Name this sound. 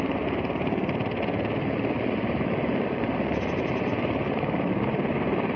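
helicopter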